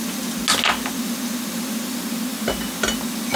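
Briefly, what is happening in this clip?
Hands handling plastic food packaging: many light clicks, taps and crinkles in an irregular run.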